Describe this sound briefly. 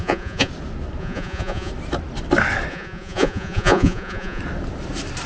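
Light knocks and clicks as a rudder blade is fitted to the fiberglass hull of a 12 Metre class model yacht.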